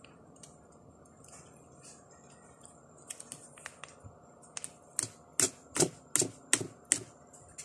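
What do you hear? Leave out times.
Sharp clicks and taps from a foil wet-food pouch being handled, squeezed and tapped against plastic feeding bowls.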